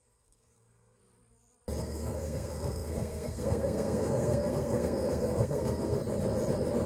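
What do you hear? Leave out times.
Handheld butane torch flame blowing into a bee smoker to light its fuel.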